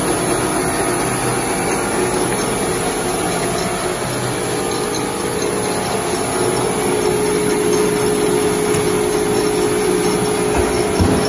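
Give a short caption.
Heidelberg paper-folding machine running, a steady mechanical hum with several held tones over an even whir.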